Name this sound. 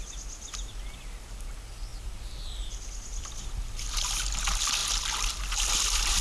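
water splash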